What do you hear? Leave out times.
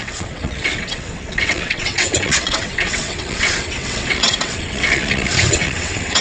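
Large horizontal stationary gas engine running slowly: irregular sharp mechanical clicks and clanks from its moving parts over a low rumble.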